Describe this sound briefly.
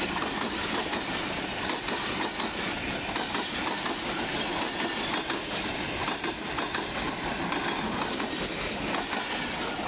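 Pakistan Railways express passenger coaches rolling past at speed, wheels clattering steadily over the rail joints.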